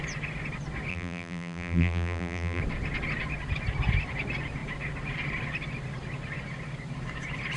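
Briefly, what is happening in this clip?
A flock of common redshanks keeps up a continuous chatter of many short, overlapping calls, over a steady low hum.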